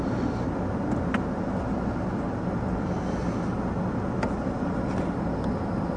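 Steady low rumble of wind and a running vehicle, with three faint ticks spread through it.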